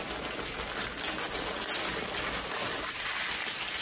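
Tissue paper rustling and crinkling as it is handled and unfolded, with a few sharper crackles.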